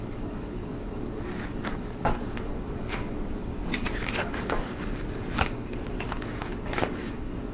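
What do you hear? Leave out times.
A deck of tarot cards being shuffled and handled.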